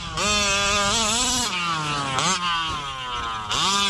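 Big-bore two-stroke gasoline engine of a 1/5-scale RC truck revving hard. The pitch rises and falls several times as the throttle is worked.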